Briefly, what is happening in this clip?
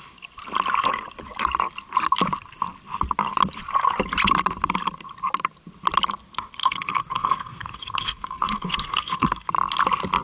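Water sloshing, gurgling and splashing at the surface, heard through a waterproof camera housing held just under the water, in irregular surges with sharp knocks.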